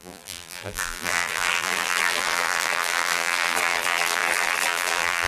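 Audience applauding: it starts faintly about half a second in, swells, and then holds as steady clapping.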